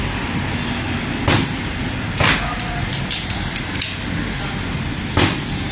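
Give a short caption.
Irregular sharp knocks and clicks of an aluminium picture-frame moulding being handled and set against the steel table and corner anvil of a frame-crimping machine, over a steady background noise.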